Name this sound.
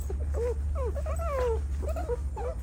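puppy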